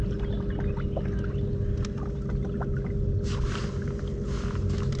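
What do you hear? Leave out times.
MotorGuide electric trolling motor (36 lb thrust, 12 V) running on a small boat with a steady, quiet hum.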